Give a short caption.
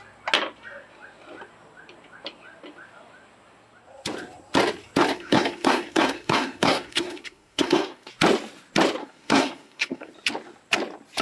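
Stone pestle pounding chillies and shallots in a stone mortar.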